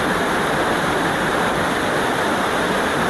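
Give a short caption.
Shallow river water rushing over a low ledge, a steady splashing whitewater rush with no letup.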